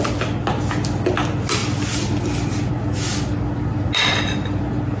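Spoon tapping and scraping against a glass mixing bowl while scooping muffin batter: a few light clicks, then one sharp clink with a short ring about four seconds in.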